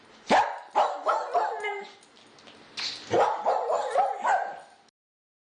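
Short yips and whines, like a small dog's, in two clusters: a sharp click and a run of yelps about half a second in, then another run about three seconds in that stops abruptly shortly before the end.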